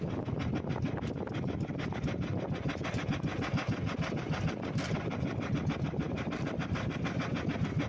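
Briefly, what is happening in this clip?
Engine of a motorized outrigger fishing boat running steadily with a fast, even chugging beat.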